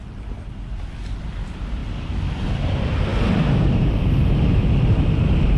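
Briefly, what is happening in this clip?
Wind rumbling on the microphone by the lakeshore.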